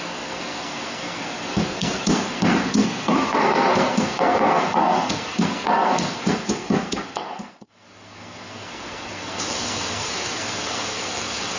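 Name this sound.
mortar and pestle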